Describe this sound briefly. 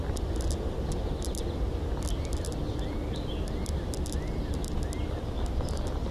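Small birds chirping repeatedly in woodland, with clusters of scuffing footsteps on a dirt trail over a low steady rumble.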